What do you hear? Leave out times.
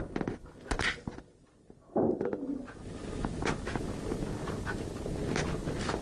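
Scattered clicks, knocks and rustling as a cat moves about among tins and packets on a food cupboard shelf.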